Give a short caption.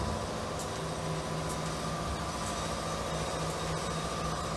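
Steady electric hum and buzz of arc welding as an exhaust Y-pipe is welded to twin tailpipe tips, with a few faint clicks.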